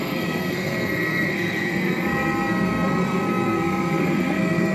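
A parked jet airliner's machinery running: a steady high whine of several held tones over a constant rushing noise.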